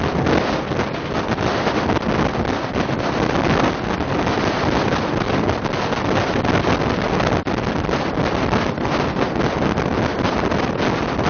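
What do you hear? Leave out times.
Heavy wind rushing and buffeting the microphone over the steady rumble of a truck and lowbed trailer travelling at highway speed, heard from the open top of the load.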